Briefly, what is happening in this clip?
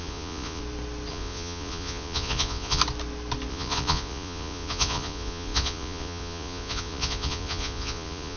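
Typing on a computer keyboard: irregular key clicks, with short pauses, over a steady low electrical hum.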